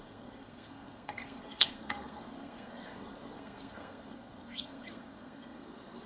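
Sun conure bathing at a glass bowl of water: a few sharp clinks of its beak against the glass about one and a half seconds in, and one short chirp about four and a half seconds in.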